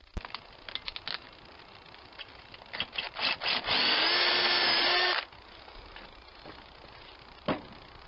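Corded electric drill boring into a mild steel strip, running for about a second and a half in the middle after a few short clicks. One sharp click near the end.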